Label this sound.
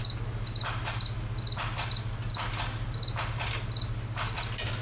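cricket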